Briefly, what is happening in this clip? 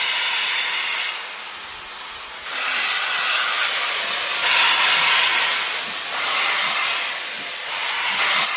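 Steam locomotive sound.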